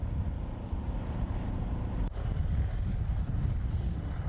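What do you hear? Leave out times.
Antique farm tractor and combine engines running in a string of short field recordings.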